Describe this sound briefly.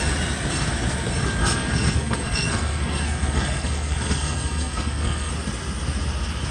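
Diesel locomotive sounding its horn in three blasts.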